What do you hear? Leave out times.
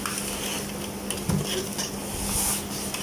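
A few light clicks and taps as a multimeter and its wire temperature probe are handled and the probe is put into a mug of water.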